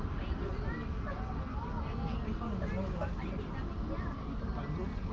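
Indistinct voices of people talking, over a steady low rumble.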